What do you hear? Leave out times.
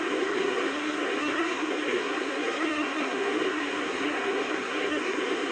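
CB radio receiver hissing with steady static on the band as it is monitored for skip, with faint wavering signals under the hiss and no clear voice coming through.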